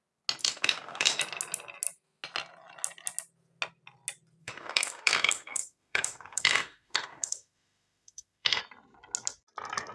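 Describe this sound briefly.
Glass marbles rolling down wavy grooves carved in wooden boards, clicking and clinking against each other over a low rolling rumble. The sound comes in short runs, broken by brief gaps of silence.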